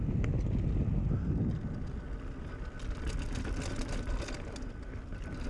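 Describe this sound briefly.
Wind buffeting the microphone on a mountain bike ridden fast down dirt singletrack, with tyre noise on the dirt and clicks and rattles from the bike over bumps.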